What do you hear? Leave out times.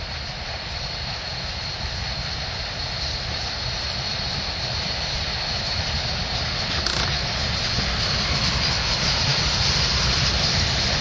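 Narrow-gauge D&RGW K-27 2-8-2 steam locomotive approaching with its train, a steady rumble and hiss growing louder as it nears.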